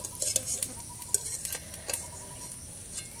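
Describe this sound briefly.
Wire skimmer lifting fried whole potatoes out of hot oil and tipping them into a steel bowl.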